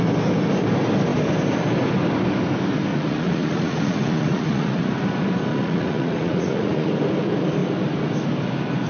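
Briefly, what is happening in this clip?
Automatic car wash air dryers blowing, heard from inside the car.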